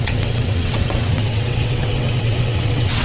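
Bentonite cat litter poured from a bag into a plastic litter box: a steady hiss of falling grains, brighter from about two and a half seconds in.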